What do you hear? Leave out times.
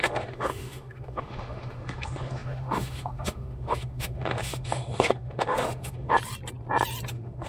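Repeated scraping and clicking of stones and gravel as an inflated pufferfish is held down and worked with metal fishing pliers, over a steady low hum.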